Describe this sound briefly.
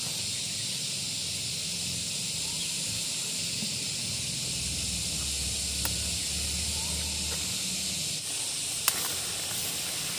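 A steady, high-pitched outdoor hiss.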